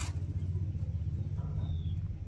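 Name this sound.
fire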